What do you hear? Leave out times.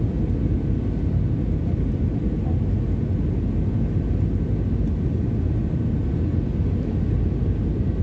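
Steady cabin rumble of an Airbus A320 on descent, heard from inside the cabin: engine and airflow noise, deep and even, with a faint steady whine above it.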